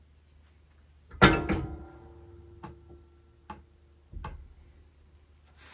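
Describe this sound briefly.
Leather and a steel clicker die being handled on a clicker press's plastic cutting board.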